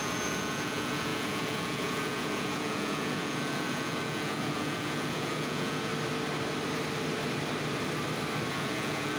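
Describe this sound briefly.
Cotton-opening machines running steadily, with their beaters, belt drives, electric motors and blower fan giving a dense, unbroken mechanical noise with a low hum and a fainter whine over it.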